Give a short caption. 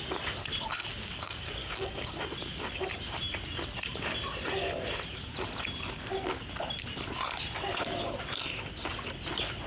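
Crisp raw green beans crunching as they are bitten and chewed, in a string of sharp crackly crunches, with chickens clucking and peeping in the background.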